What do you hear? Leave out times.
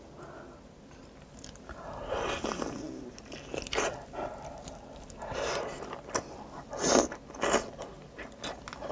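Close-miked eating: meat bitten and pulled off a stewed rib bone and chewed with wet mouth sounds.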